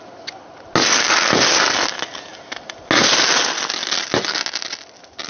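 High-current DC arcing as a copper rod fed by four lead-acid batteries in series is pressed onto a laptop's circuitry. Two loud bursts of arc crackle and sparks, about two seconds apart, each starting suddenly and sputtering out over a second or two, with a few smaller crackles near the end.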